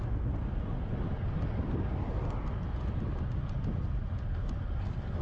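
Wind rumbling on the microphone of a moving bicycle, mixed with road and traffic noise. A few light ticks come through in the middle.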